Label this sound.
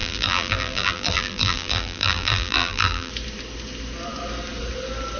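stir-frying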